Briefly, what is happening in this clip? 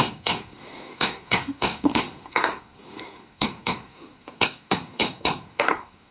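Hand hammer striking a red-hot steel bar on an anvil, forging its curled end.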